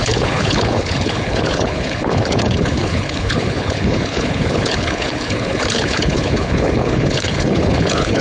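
Wind noise on the microphone while riding along a concrete road, with tyre noise and frequent small clicks and rattles.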